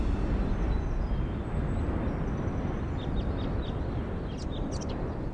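Outdoor ambience: a steady rushing wind noise with brief, high bird chirps scattered from about a second in, fading out near the end.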